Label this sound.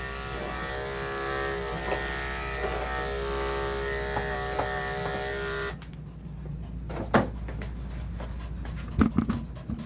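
hair clippers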